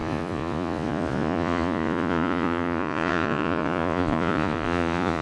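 Several Honda CB 300R race motorcycles' single-cylinder engines running at speed as they pass on the track, the engine drone growing louder over the first few seconds.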